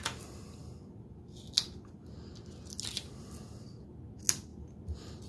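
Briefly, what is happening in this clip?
Self-adhesive cork dots being peeled one by one off their paper backing sheet and pressed onto the undersides of tea light holders.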